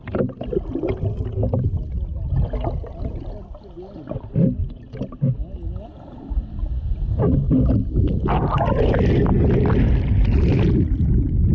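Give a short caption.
Underwater recording.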